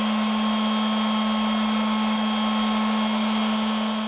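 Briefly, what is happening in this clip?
Cooling fans of a home-built four-channel power amplifier spinning up at power-on.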